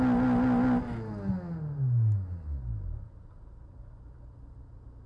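A car engine revving hard once: the pitch climbs fast, holds high and wavering for about a second, then falls off over a couple of seconds back to idle, against steady traffic noise.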